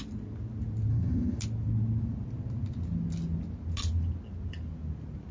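A few sharp clicks of sunflower seed shells being cracked open between the teeth, the loudest about three and a half seconds in, over a faint low room hum.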